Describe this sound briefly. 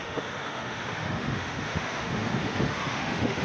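A car driving through a flooded street.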